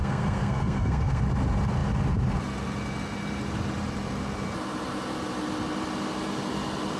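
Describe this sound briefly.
Doosan DX160W wheeled excavator's diesel engine running steadily as it lifts and carries a long steel windmill stock, with a few sharp knocks along the way.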